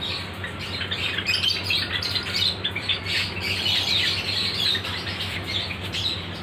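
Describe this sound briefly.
Violet lovebirds chattering without pause in rapid, high-pitched chirps and squawks, over a steady low hum.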